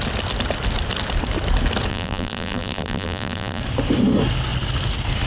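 Pork stew simmering faintly in a cast-iron pan over a campfire, with scattered small ticks and pops. A short low hum comes about four seconds in.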